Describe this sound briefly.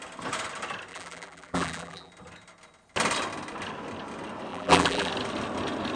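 Sharp metallic knocks and clanks from the metal rails and frame of a portable swing-blade sawmill being handled and assembled, scattered through, over a steady background haze.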